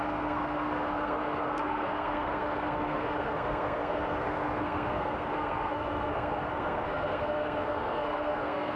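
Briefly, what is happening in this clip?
Jet engines of a large cargo airliner running: a loud, steady rush with a constant whining tone through it.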